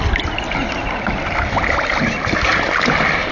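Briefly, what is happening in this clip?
Water lapping and gurgling around a bamboo raft as it is poled along a river, with a few small clicks and splashes.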